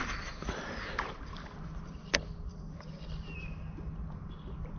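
A fishing rod being cast: a swish with the reel spool whirring as line pays out, the whir falling in pitch over about a second as the spool slows. About two seconds in comes a single sharp click, then a faint steady hum.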